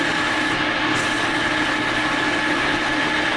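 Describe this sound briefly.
Metal lathe starting up and running steadily with a gear whine in two steady tones.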